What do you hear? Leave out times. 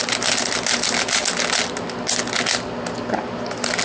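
Plastic 3x3 Rubik's cube being twisted rapidly by hand: a fast run of clicking and clacking as the layers snap round.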